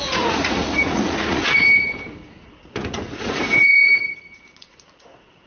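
Old freight elevator's heavy sliding doors being pushed open by hand, rumbling and scraping along their track. There are two short metal squeals, about one and a half and three and a half seconds in.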